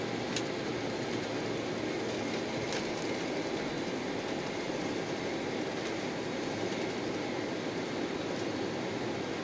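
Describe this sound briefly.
Steady rumble and hum inside a jet airliner's cabin as it taxis on the ground with its engines at idle, with a few faint clicks along the way.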